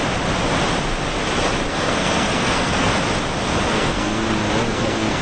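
Sea surf washing against a rocky shoreline, a steady loud rush of water, with wind buffeting the microphone.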